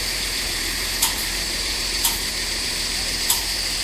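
Heavy diesel engine idling steadily, with three short, sharp clicks spread through the sound.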